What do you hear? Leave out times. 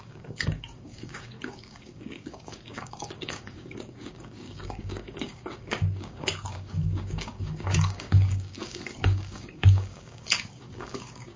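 Close-miked wet chewing and mouth sounds from eating stretchy cheese: an irregular run of sticky clicks and smacks.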